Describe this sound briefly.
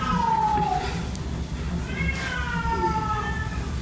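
A long-haired cat meowing repeatedly.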